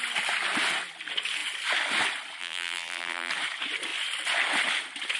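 Shallow muddy pond water being splashed and sloshed again and again, about one splash a second, as water is thrown toward a triangular push net.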